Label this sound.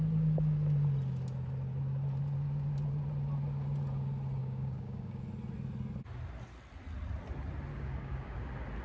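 car engine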